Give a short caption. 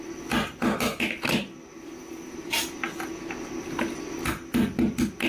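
Light metal clicks and knocks in scattered clusters as the broken knife spring and its small steel sleeve from a buttonhole machine are handled and tapped against each other and the workbench. A faint low steady hum runs underneath.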